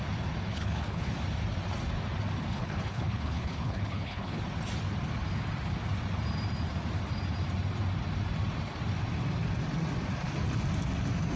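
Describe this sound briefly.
A fire engine's diesel engine running as the pumper rolls slowly out of the station and along the road.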